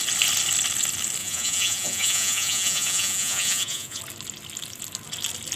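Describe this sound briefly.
Flour-coated chicken pieces sizzling and crackling in hot oil in a frying pan, a dense steady hiss.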